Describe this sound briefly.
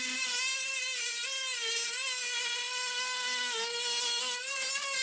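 Irregular knocks and taps on the kitchen-cabinet carcass.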